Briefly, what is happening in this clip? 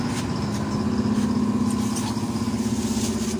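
Inside a BKM 32102 trolleybus under way: a steady low electric hum from its traction equipment, mixed with road noise.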